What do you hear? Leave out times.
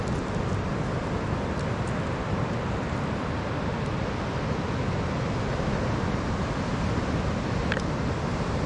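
Steady rush of surf on a beach mixed with wind rumbling on the microphone, with a few faint clicks scattered through it.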